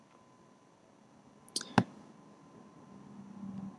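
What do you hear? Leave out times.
Computer mouse button clicks over near silence.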